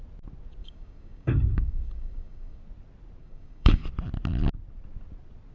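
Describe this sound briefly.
Tennis ball struck by rackets during a doubles rally.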